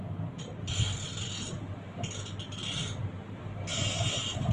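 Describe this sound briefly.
Fishing reel being cranked in short, irregular bursts of winding while a fish pulls on the line, the gears giving a rasping, grinding whirr with each turn.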